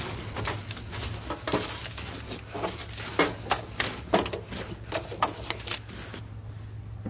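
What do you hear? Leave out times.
Irregular light clicks and taps, spaced unevenly, over a steady low hum.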